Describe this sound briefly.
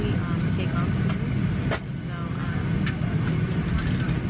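Steady low drone of airliner cabin noise, the jet engines and air rushing past, with faint voices underneath.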